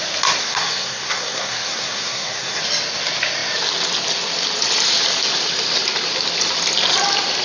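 Coconut milk squeezed by hand from grated coconut and poured through a metal strainer into a pan of curry: a soft wet trickle and splashing over a steady hiss, with two sharp clicks just under half a second in.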